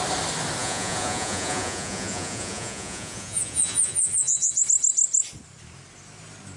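Caged sibito peito branco songbird singing one quick, high-pitched trill of about a dozen short down-slurred notes, a little past halfway through, over a steady rushing background noise.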